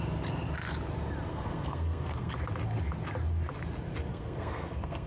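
Close-up eating sounds: small wet clicks and squelches as rice and chicken curry are mixed and squeezed by hand on a banana leaf, over a steady low rumble.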